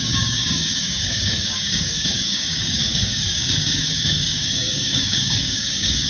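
Steady high-pitched drone of insects, with a low rumble underneath and no distinct calls.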